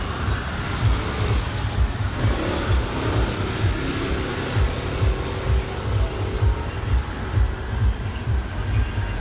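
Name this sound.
road traffic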